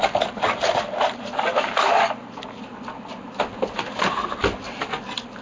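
Sizzix Big Shot die-cutting machine being hand-cranked, a fast run of clicks as the cutting plates pass through the rollers, with a louder clack about one and a half seconds in. After that it goes quieter, with a few scattered knocks of the plates being handled.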